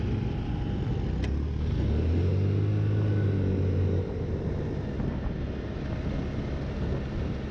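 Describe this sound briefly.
Moped engine running under throttle, revving up and down.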